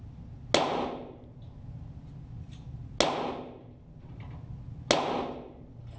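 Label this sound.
pistol shots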